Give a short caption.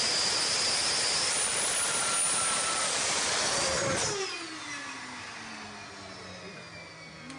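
Go-kart's small jet turbine running loud and steady at high power, with a high whine over the roar.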